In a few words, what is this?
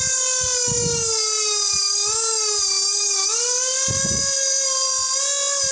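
air grinder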